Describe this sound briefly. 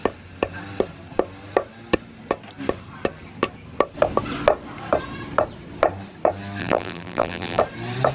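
Wooden pestle pounding black pepper in a wooden mortar.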